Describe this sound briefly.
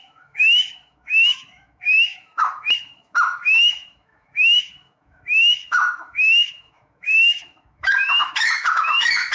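Grey francolin (teetar) calling.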